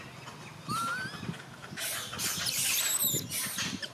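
Macaques squealing: a short rising squeal about a second in, then louder high-pitched screeching for about a second and a half.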